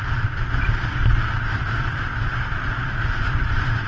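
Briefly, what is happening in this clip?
Wind buffeting the microphone of a bicycle-mounted camera on a fast road descent, a steady low rumble mixed with road and tyre noise.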